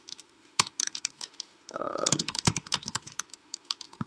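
Typing on a computer keyboard: soft, irregular key clicks as a terminal command is typed out.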